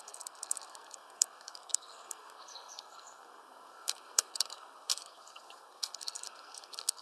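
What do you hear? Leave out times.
Grey-headed woodpecker pecking at a fat ball on a feeder.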